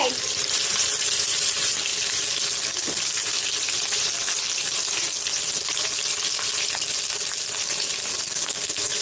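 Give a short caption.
Batter-coated chicken legs deep-frying in hot oil in an iron kadai: a steady sizzle, stirred and turned with a metal slotted spatula.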